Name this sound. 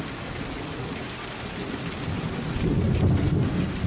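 rain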